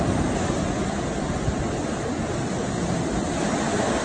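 Sea waves surging into a narrow rock sea cave, a loud, thunderous rushing and booming that swells and eases.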